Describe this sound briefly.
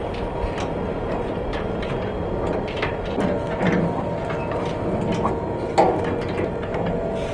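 Chain-and-sprocket drive of a rotating kebab grill running, with a steady hum under irregular ticks and clicks from the chain and the turning skewers.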